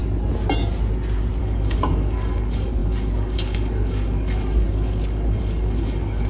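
Hands rubbing and squishing a damp gram-flour and spice stuffing against a steel plate while mixing it, over a steady low hum. A few light clicks against the metal come through, the loudest about half a second in.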